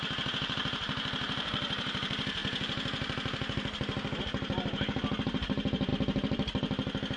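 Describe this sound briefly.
Allen Roper RT13 garden tractor's engine running with an even, rapid firing beat.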